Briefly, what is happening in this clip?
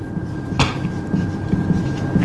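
Marker pen writing on a whiteboard: faint scratching strokes as a word is written.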